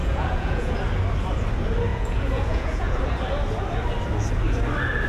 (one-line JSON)
{"title": "Rue Beaumont, Uewerstad, Luxembourg - short walk", "date": "2014-07-04 21:50:00", "description": "short walk in Rue Beaumont, location of the first radio broadcast station of Luxembourg, 1924\n(Olympus LS5, Primo EM172)", "latitude": "49.61", "longitude": "6.13", "altitude": "314", "timezone": "Europe/Luxembourg"}